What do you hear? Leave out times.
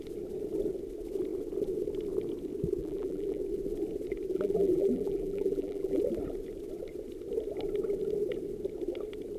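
Muffled underwater water noise, a steady low rushing with scattered faint clicks.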